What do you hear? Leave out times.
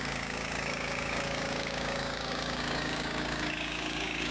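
Small 6.5 hp petrol engine driving a portable water pump with a home-modified impeller, running steadily while the pump discharges a heavy gushing jet of water.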